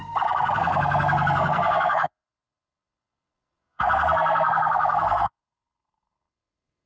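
Police vehicle siren: a falling wail ends just as it begins, and the siren switches to a fast pulsing warble. The warble comes in two bursts of about two seconds and a second and a half, each cutting off abruptly into dead silence.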